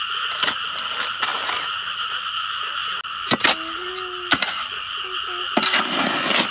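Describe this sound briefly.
A steady chorus of calling animals.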